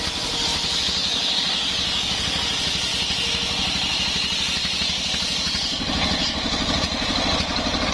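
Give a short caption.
Belt-driven circular saw of a homemade sawmill ripping young coconut wood, its stationary engine running steadily.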